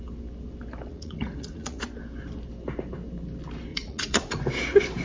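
A person sipping homemade matcha from a mug, then smacking the lips while tasting it: a scatter of small wet mouth clicks, bunched together near the end.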